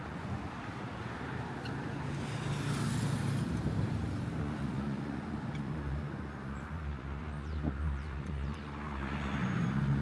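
City street traffic: cars passing close by at an intersection, a low engine rumble with tyre noise that swells about three seconds in and again near the end.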